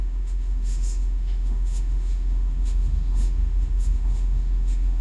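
Two knitting needles clicking and scraping faintly as purl and knit stitches are worked, with light irregular ticks about one or two a second over a low steady hum.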